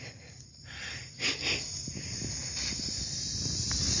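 Skis sliding and scraping through snow on a descent, a hiss that grows steadily louder over the second half as the skier comes close.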